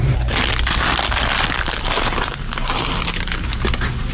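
Crinkling and rustling, densest from about half a second to three seconds in and thinning after, with a single sharp knock at the very end.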